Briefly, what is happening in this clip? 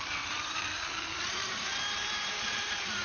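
Electric drill spinning a wire cup brush against a steel wheel rim to scrub off rust: a high motor whine, wavering in pitch, over the scratching of the wires.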